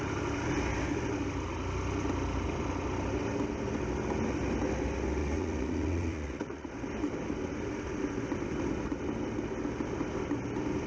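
Triumph Tiger Explorer XRx motorcycle's three-cylinder engine running as the bike pulls away and rides on. The engine sound dips briefly about two-thirds of the way through, then picks up again.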